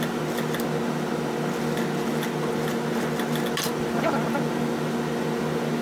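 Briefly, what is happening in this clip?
Steady low machine hum at an industrial sewing machine, with quiet fabric handling.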